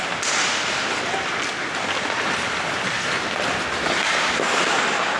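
Ice hockey play: skate blades scraping across the ice in a steady hiss, with sharp clacks of sticks and puck about half a second in and twice near the end.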